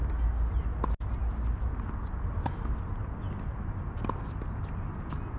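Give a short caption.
Tennis rally: sharp racquet strikes and ball bounces.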